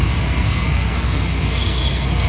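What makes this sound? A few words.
vehicle engine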